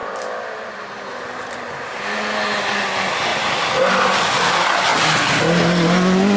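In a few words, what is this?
rally car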